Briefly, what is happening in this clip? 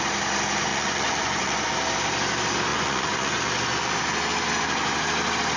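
Mercedes Unimog truck engine idling steadily at a low, even pace.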